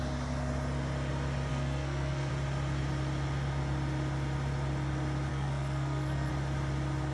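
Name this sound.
engine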